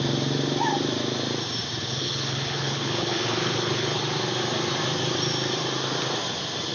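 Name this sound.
engine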